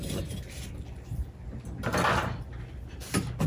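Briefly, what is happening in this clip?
Lumps of wood charcoal being loaded into a small metal box BBQ stove: irregular knocks, clatters and scrapes of charcoal against the metal walls and against other lumps, about a dozen separate hits.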